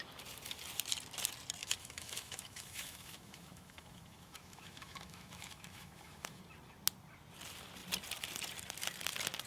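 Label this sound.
campfire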